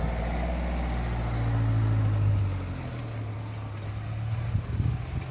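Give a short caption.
Dacia Duster SUV crawling at low engine speed over a rough grassy track.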